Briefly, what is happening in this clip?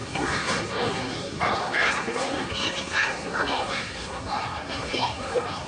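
Several children's voices chattering and calling out at once, the general hubbub of a busy animal barn.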